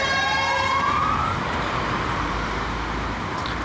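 Emergency vehicle siren wailing over street traffic noise. Its pitch rises over the first second and a half, then the siren fades into the steady rumble of the street.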